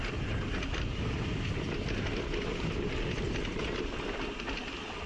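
Wind buffeting the microphone, with tyre noise and quick rattles, from a mountain bike riding fast down a dirt trail. It eases slightly near the end as the bike slows.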